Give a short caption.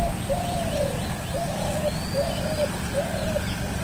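Birds calling: a run of short, low, arched notes repeated over and over, with higher chirps scattered among them, over a steady low background rumble.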